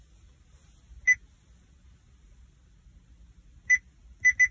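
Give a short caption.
Short high-pitched touch-feedback beeps from a car's touchscreen head unit as its screen is tapped: seven identical beeps, irregularly spaced.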